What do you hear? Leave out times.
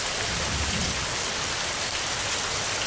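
Steady rain falling as an even hiss, with low rolls of thunder rising and fading several times.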